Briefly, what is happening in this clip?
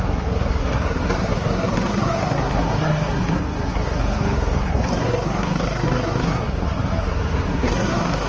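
Go-kart's small petrol engine running hard through laps, its pitch repeatedly climbing as it revs up and dropping back off when the kart slows for the bends, with heavy low rumble throughout.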